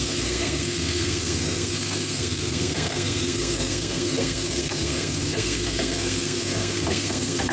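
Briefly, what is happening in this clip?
Cubed pork ribs sizzling in hot oil in a frying pan with garlic and onion, stirred and turned with a wooden spatula. The sizzle is steady, with scattered light clicks of the spatula against the pan.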